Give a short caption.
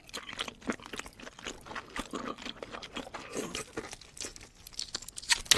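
Close-miked eating of spicy sauced octopus and scallops: wet chewing, crunching and slurping, dense with small clicks and smacks.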